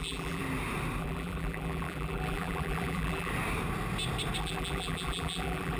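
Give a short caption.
TVS Apache RTR 180 motorcycle's single-cylinder engine running under steady wind rush on the microphone, with a horn giving short beeps.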